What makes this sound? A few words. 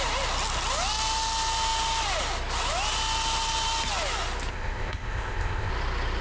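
chainsaw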